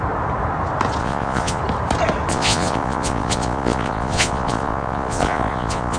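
Tennis rally on a hard court: two loud, sharp racket hits on the ball about three seconds apart, with fainter knocks and shoe scuffs in between.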